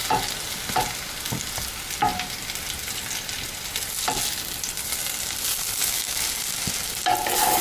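Onions frying in hot oil in a pan: a steady sizzle with sharp pops at irregular intervals as the oil spits and makes pieces jump.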